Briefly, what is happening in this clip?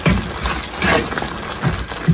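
A spoon stirring a thick corned beef and pork and beans sauce in a frying pan: a string of short scrapes and knocks against the pan over a faint simmering sizzle.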